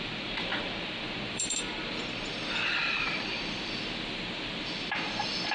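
Scattered light metallic clinks and taps from a hoist chain and engine parts being handled. A sharper ringing clink comes about one and a half seconds in, and a small cluster of clinks comes in the last two seconds.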